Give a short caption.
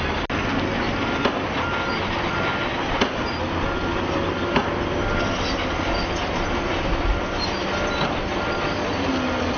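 SDLG wheel loader's diesel engine running under load as its steel bucket pushes and scoops broken rock and dirt, with rock grinding and scraping.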